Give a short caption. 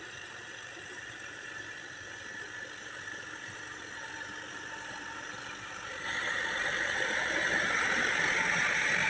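Tractor engine running under load while a rotavator churns through flooded mud, puddling the field for paddy.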